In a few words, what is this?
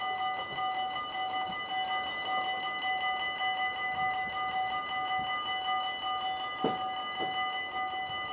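level crossing bell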